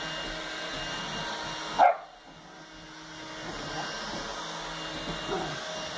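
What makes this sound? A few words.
vacuum cleaner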